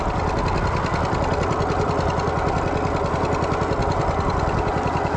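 Small boat engine running steadily, with a fast, even throb.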